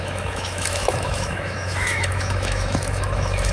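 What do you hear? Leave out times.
A few light knocks as pieces of raw beef are dropped into the cooking pot, with a crow cawing in the background.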